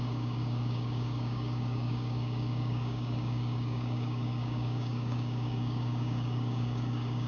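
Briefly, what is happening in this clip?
A steady low machine hum with a faint hiss over it, unchanging and without clicks or other events.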